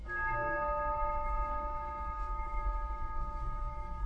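A bell struck once about a third of a second in, its several tones ringing on steadily with little fading, over a steady low rumble.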